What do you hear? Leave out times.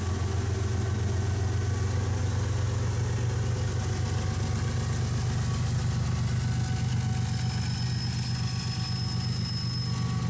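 Loaded coal train rolling by: steel wheels on the rails of the hopper cars clattering, with thin high wheel squeals.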